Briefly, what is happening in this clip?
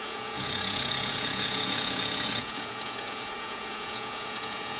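Milling machine running steadily with a 1/2-inch end mill cutting the top of a brass screw cap.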